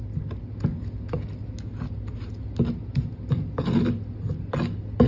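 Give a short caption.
Sambal being ground with a stone pestle (ulekan) in a mortar (cobek): irregular wet squishing and scraping of crushed chillies and tomatoes.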